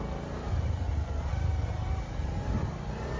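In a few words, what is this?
vehicle engine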